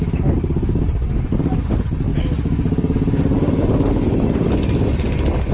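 Vehicle engine running steadily close by, with a rapid, even firing pulse.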